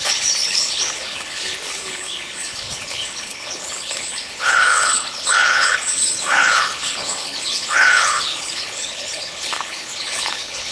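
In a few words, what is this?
bird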